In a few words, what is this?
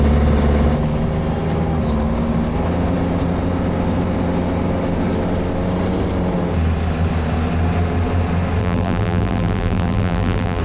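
vehicle engine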